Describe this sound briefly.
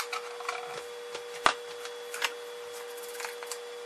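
KitchenAid Classic Plus stand mixer running with its wire whisk, whipping heavy cream and sugar into whipped cream.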